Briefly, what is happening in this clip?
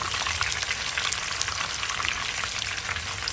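A whole silver barb shallow-frying in hot oil in a nonstick wok. There is a steady sizzle with constant fine crackling pops, as hot oil is ladled over the fish.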